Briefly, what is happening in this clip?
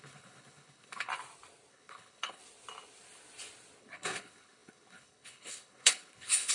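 Raw eggs tapped against the rim of a ceramic bowl and their shells cracked and pulled apart, with clinks of a fork on the bowl: a string of irregular sharp knocks and short crackles.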